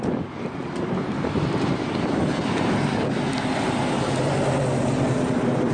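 A 1965 Pontiac GTO's 389 V8 idling steadily at the tailpipes, with wind on the microphone.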